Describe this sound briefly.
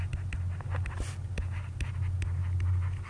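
A stylus tapping and scratching on a pen tablet during handwriting, a quick irregular string of short clicks, over a steady low hum.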